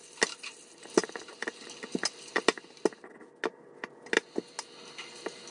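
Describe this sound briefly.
A metal cleaver knocking on a wooden chopping board as it cuts dough into pieces.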